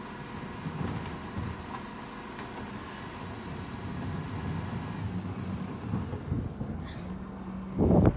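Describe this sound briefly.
Mercedes-Benz Econic bin lorry running steadily with a high whine.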